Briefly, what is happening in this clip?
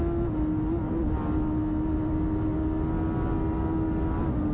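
Suzuki classic superbike's inline-four engine at racing revs, heard on board with wind rush. Its pitch holds fairly level.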